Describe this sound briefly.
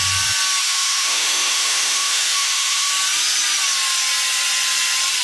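Angle grinder with an abrasive disc cutting steel.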